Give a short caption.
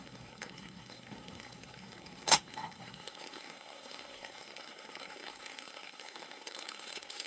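Pot heating on a canister camp gas stove.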